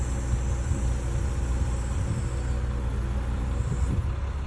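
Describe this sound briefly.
Heavy diesel engine running with a low rumble.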